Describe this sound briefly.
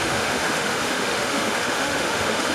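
Shallow stream running over rocks: a steady rushing babble of flowing water.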